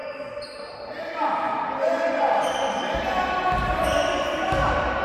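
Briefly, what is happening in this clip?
A basketball bouncing on a wooden sports-hall floor in a run of repeated thuds, with voices calling out and ringing through the large hall.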